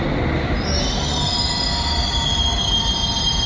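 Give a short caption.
London Underground train running, with a loud steady rumble.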